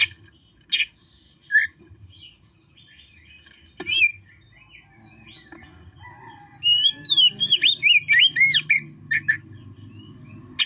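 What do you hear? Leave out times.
Oriental magpie-robin (kacer) singing.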